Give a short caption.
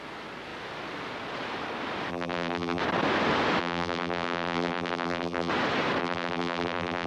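Ocean surf breaking.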